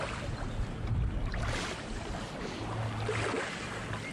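Small waves lapping and washing against the loch shore, swelling three times.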